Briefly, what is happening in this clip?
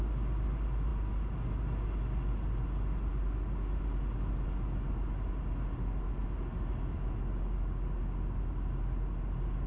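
Car driving, a steady low rumble of engine and road noise as picked up by a dashcam.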